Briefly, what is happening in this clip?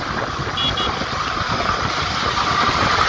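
A power tiller's single-cylinder diesel engine running as it hauls a trolley load of soil along a road, with a rapid low pulsing.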